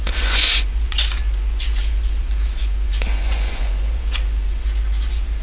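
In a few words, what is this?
room tone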